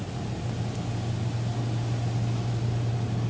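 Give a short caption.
A touchless conveyor car wash spraying presoak and soap over the car, heard muffled from inside the cabin. A steady low hum sits under a noisy wash of spray that swells and eases as the car moves along, with a few faint ticks.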